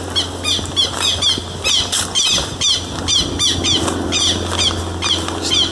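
Birds chirping: a steady run of short, high chirps, each dropping in pitch, about three a second.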